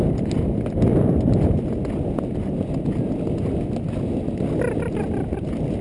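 Horse cantering across soft stubble-field earth, heard from the saddle: steady hoofbeats under a dense low rumble of wind noise on the microphone.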